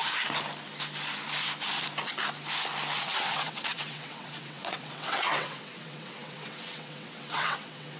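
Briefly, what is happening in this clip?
Paper and card pages of a handmade journal being turned and handled: soft, scattered rustles and swishes with a few small clicks, over a faint steady low hum.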